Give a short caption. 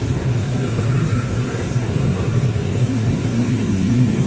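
CNC cutting machine running an oscillating knife through printed board: a steady mechanical drone.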